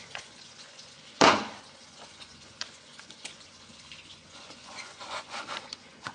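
A knife working through frozen pork: scattered small clicks and scraping, with one sharp loud knock about one and a half seconds in.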